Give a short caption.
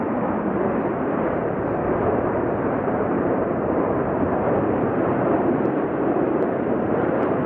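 Sukhoi Su-35 fighter in a flying display.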